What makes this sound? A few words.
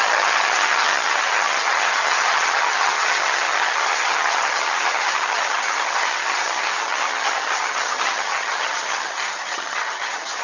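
audience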